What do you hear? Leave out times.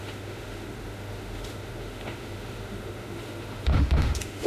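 A person chewing a mouthful of food, with faint soft clicks over a steady low hum.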